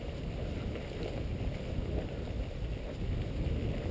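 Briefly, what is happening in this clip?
Steady low rumble of wind buffeting a helmet-mounted action camera, mixed with mountain bike tyres rolling over a dirt trail.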